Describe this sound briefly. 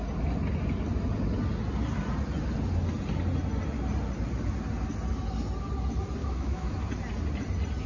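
Bellagio fountain water jets spraying, a steady low rumble and hiss.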